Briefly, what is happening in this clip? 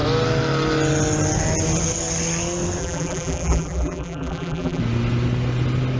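Engine of a USRA Tuners dirt-track race car at racing speed, heard from inside its cockpit, rising and falling in pitch as the driver gets on and off the throttle around the track.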